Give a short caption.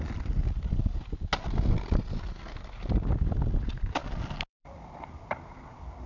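Skateboard wheels rolling loudly over pavement with sharp clacks of the board hitting the ground.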